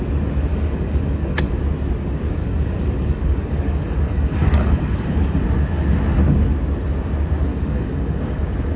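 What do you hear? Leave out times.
Steady low rumble of a moving vehicle heard from inside the cabin while travelling at speed.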